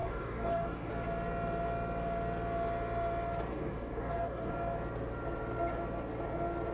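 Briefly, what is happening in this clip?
Kubota LX2610 compact tractor's three-cylinder diesel engine running under way as heard from inside its cab, with a whine from the hydrostatic drive that comes and goes and shifts in pitch as the tractor travels. Scattered light ticks sound over it.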